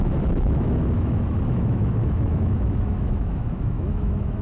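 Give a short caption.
Yamaha R6's inline-four engine running at freeway speed under loud wind rush on the rider's camera microphone.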